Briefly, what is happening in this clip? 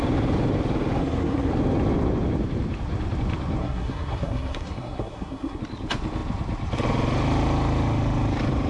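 Motorbike engine running steadily while riding along.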